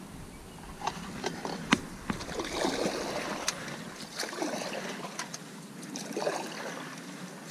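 Stand-up paddleboard paddle strokes: the blade dipping and pulling through calm water, with splashes and drips every second or two, and a sharp knock about two seconds in.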